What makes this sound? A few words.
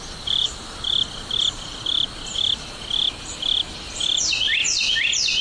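insect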